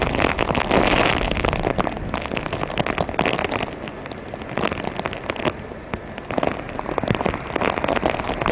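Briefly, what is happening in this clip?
Heavy typhoon rain driven by strong wind.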